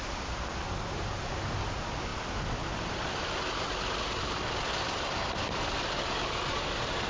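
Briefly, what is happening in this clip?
2015 MINI One 1.2 three-cylinder turbo petrol engine idling steadily with the bonnet open.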